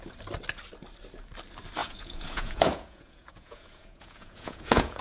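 An axe chopping firewood rounds on a chopping block: a sharp chop about three seconds in and two more close together near the end, with smaller knocks and rustling between.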